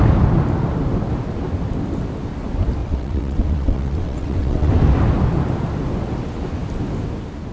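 Thunder rumbling over rain: a deep roll that comes in suddenly at the start, swells again about four and a half seconds in, and fades out near the end.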